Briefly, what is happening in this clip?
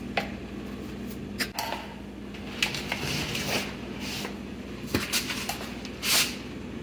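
Plastic spice jars being shaken and tapped, with a scoop scraping seasoning out: scattered soft clicks, taps and rattles at uneven intervals.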